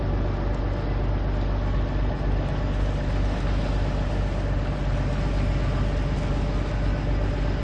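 Boat engine idling steadily, a constant low hum with no change.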